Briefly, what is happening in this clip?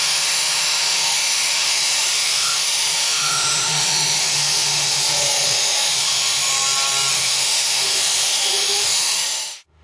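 Handheld electric angle grinder running with its disc pressed against the inside of a metal mower deck, a steady whine over grinding noise.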